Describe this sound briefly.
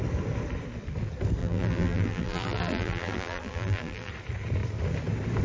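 Mountain bike descending a dusty dirt trail at speed: wind buffeting the microphone in gusts over the rumble of tyres on dirt, with a few sharp knocks as the bike hits bumps.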